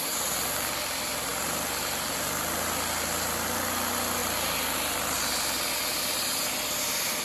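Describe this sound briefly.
LEGO two-cylinder boxer vacuum engine running fast, its pistons and valves clattering over a steady rushing noise.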